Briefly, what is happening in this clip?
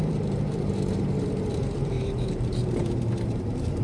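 Car engine and road noise heard from inside the cabin while driving, a steady low hum whose pitch drifts gently up and down with small changes in speed.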